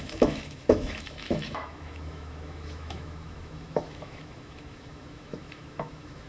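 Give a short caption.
Stir-fried udon sizzling steadily in a nonstick wok.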